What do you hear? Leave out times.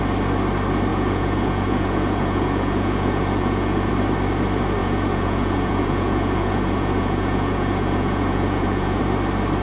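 Steady low hum with a constant hiss over it, unchanging in pitch and level.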